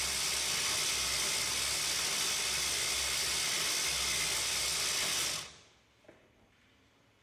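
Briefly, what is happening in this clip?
Home-built circular knitting machine with 3D-printed parts running: an electric motor turns the plastic gears and needle cylinder with a steady mechanical running noise.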